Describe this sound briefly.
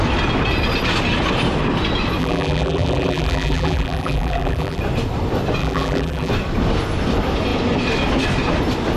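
Passenger train running along the track, heard from on board: a steady rumble of wheels on rails with an irregular clickety-clack.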